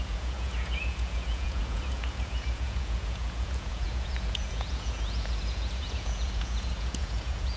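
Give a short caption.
Rural outdoor ambience: a steady low rumble with faint bird calls and scattered light ticks.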